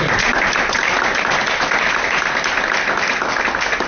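An audience applauding; the clapping starts abruptly and keeps up steadily.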